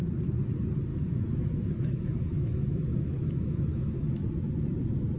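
Airliner cabin noise in flight: the steady low rumble of the engines and airflow heard from inside the passenger cabin.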